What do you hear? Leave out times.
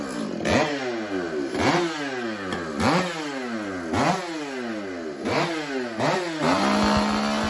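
Freshly ported Stihl MS-461 two-stroke chainsaw with a bark-box muffler being revved.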